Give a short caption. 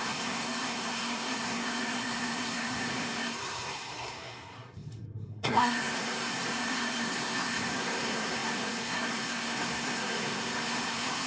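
Metal lathe running with a steady whine while turning an aluminium bar, the pitch raised by double-speed playback.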